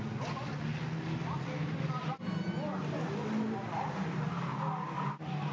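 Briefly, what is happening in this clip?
Several banger racing cars' engines running and revving hard together, with tyres skidding on the loose track surface. A crowd's voices are mixed in.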